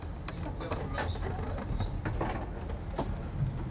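Passenger train carriage rumbling along the track, with several sharp clicks and knocks from the wheels passing over rail joints and points.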